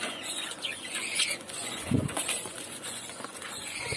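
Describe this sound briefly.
Budgerigars feeding at a pile of celery and leafy greens: wings flapping several times, mixed with short high chirps and a steady patter of small clicks and rustles from pecking at the greens.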